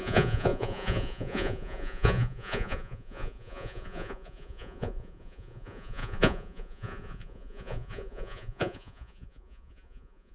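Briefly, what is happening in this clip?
Galvanized sheet-metal blower housing of a Goodman air handler being pushed and wrestled back into its cabinet: irregular metal-on-metal scraping and rubbing.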